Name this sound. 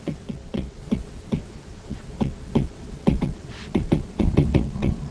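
tapping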